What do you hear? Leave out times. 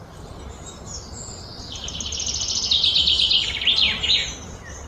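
Repeated bursts of high-pitched chirping and trilling from outdoor wildlife.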